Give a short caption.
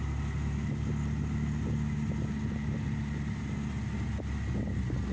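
Three-wheeler auto-rickshaw's small engine running steadily as it drives along a dirt track, heard from inside the open cab, with light rattles and knocks from the body over the bumps.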